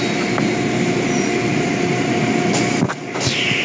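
Automatic car wash heard from inside the car: a steady rush of water and cloth wash strips over the windshield and body, with a faint machine hum. A single sharp knock comes about three seconds in.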